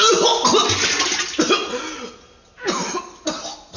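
A man coughing several times, with short vocal sounds between, fading out about two and a half seconds in; a few more brief coughs follow near the end.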